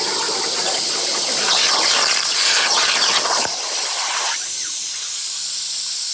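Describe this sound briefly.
CNC plasma cutter torch cutting steel plate: the plasma arc makes a loud, steady hiss.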